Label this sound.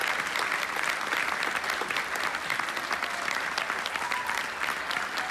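audience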